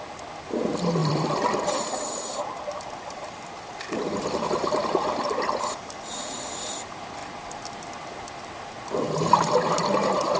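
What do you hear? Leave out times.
A scuba diver breathing through a regulator underwater.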